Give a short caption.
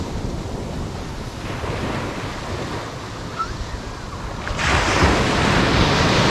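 Small Atlantic surf breaking at the shoreline and washing up the sand.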